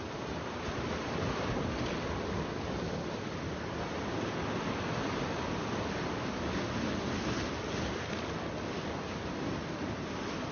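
Sea waves washing and breaking against the rocks at the water's edge, a steady surf noise, with wind buffeting the microphone.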